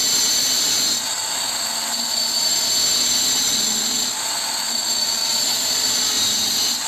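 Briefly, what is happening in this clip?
Handheld electric tile cutter with a diamond blade running at full speed as it cuts a circular hole through a ceramic floor tile: a steady high whine that gets louder and quieter several times as the blade bites into the tile and eases off.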